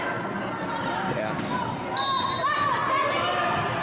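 Girls' voices cheering and chanting in an echoing gymnasium, with a ball bouncing on the hardwood floor. A short, steady whistle blast comes a little after two seconds in, the referee signalling the serve.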